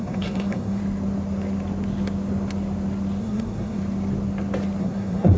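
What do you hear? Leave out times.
Light metal clicks and taps from a mechanic working on the underside of a vehicle.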